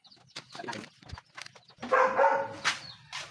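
A domestic animal's loud call about two seconds in, with a shorter one just after, amid light knocks and rattles of handling.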